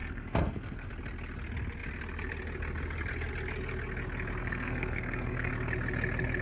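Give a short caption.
Toyota 1HZ 4.2-litre inline-six diesel idling steadily at about 1,000 rpm shortly after a cold start.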